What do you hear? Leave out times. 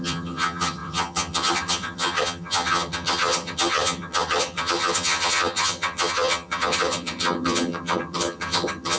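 Hand-pumped hydraulic bottle-jack shop press pressing a Honda Beat crankshaft and connecting rod together.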